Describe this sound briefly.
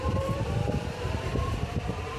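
Metro X'Trapolis 100 electric suburban train accelerating along the platform: its traction motors whine in several tones that climb steadily in pitch, over a rumble of the train with scattered knocks from the wheels on the track.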